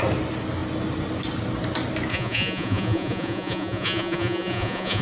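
Small screwdriver tightening the bolts on a robot kit chassis: faint, scattered clicks and ticks of the tool and the small metal parts, a few seconds apart.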